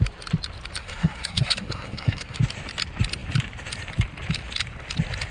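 A runner's footfalls on asphalt, about three steps a second, thudding through the camera carried on the run, over a steady rustle of wind and movement.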